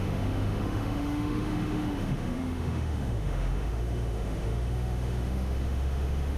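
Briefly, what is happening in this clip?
Heavy truck's diesel engine running steadily under way, heard from inside the cab as a low drone.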